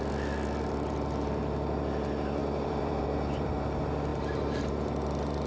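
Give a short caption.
A fishing boat's engine running steadily, an even low hum with a constant pitch.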